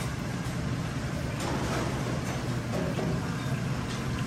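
Steady low roar of a commercial gas wok range and kitchen ventilation, with hot oil sizzling as battered pieces deep-fry in a wok.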